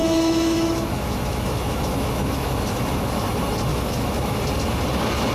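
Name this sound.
train horn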